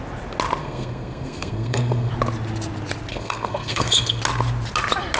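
Pickleball rally: sharp pops of solid paddles striking the hollow plastic ball, with bounces on the hard court. The hits come a second or so apart at first, then quicken into a fast exchange in the second half.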